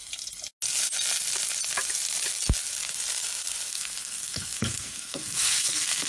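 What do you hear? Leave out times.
Chopped onions sizzling in hot oil in a stainless steel pan, with a flat metal spatula scraping and knocking against the pan as they are stirred.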